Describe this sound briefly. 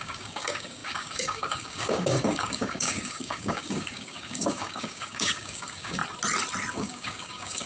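Spiced minced meat frying in a kadhai with a little oil: a faint steady sizzle, broken by scattered scrapes and clinks of a steel spoon stirring it against the pan.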